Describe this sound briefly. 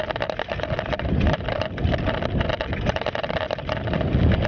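Downhill mountain bike rolling fast over a loose gravel trail, heard through a seatpost-mounted action camera: a loud, continuous rumble and rattle of the knobby rear tyre and bike, with wind on the microphone.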